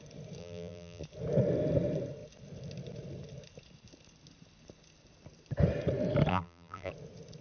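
Muffled underwater noise picked up through a diving camera's housing: two bursts of deep rushing, gurgling sound, one about one and a half seconds in and one around six seconds, over a low steady underwater hum.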